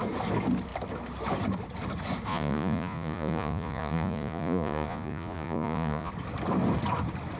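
Water splashing and slapping irregularly against the plywood hull of a Goat Island sailing skiff under way, with wind buffeting the microphone.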